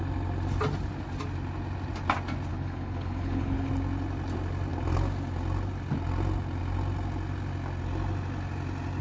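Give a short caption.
JCB 3DX backhoe loader's diesel engine running steadily while the backhoe digs and dumps soil into a tractor trolley.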